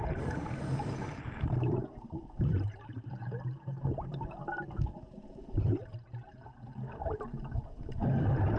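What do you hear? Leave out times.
Scuba diver breathing through a regulator underwater.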